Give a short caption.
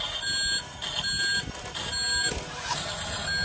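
Reversing beeper of a radio-controlled Mercedes-Benz dump truck model sounding five short beeps at uneven spacing, the signal that the truck is backing up, over a steady low rumble.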